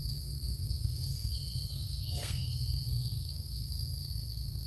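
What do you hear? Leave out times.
Steady, unbroken high-pitched drone of forest insects, with scattered short chirps and a low rumble underneath.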